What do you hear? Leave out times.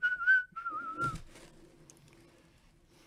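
A person whistling a short tune of about six quick notes, the last one longer and wavering, over knocks and rustles of a cardboard box and its seal being handled and opened.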